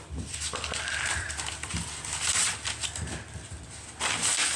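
Paper pages of a spiral-bound sketchbook being turned and handled, with two rustling swishes, one about two and a half seconds in and a longer one near the end.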